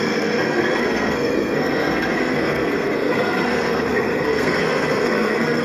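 N scale model passenger train running steadily along the track at close range: an even whir of the motor and wheels on the rails that does not change.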